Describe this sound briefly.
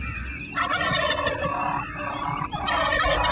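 Turkey gobbling, several rapid warbling gobbles in a row.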